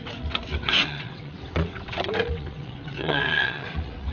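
Hand trigger spray bottle squirting water onto a whetstone to wet it for sharpening: a sharp hissing spray at the start and another about a second in.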